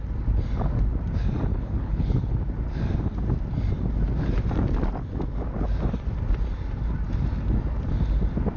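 Loud, steady wind buffeting on the microphone of a fast-moving camera, a low rushing rumble with irregular flutter.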